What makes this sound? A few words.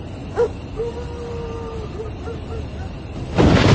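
rain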